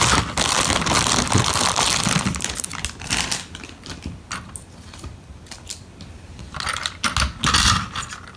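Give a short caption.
Clear plastic bag crinkling and rustling as a plastic toy train is pulled out of it, with scattered sharp clicks of the plastic cars being handled.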